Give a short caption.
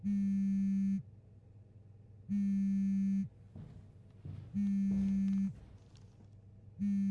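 Mobile phone vibrating on a table for an incoming call.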